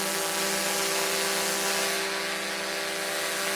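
A steady machine drone, several even tones under a hiss, holding constant and easing off slightly near the end.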